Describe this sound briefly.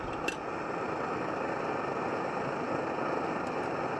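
Optimus Svea brass white-gas stove burning steadily under a pot of snow being melted.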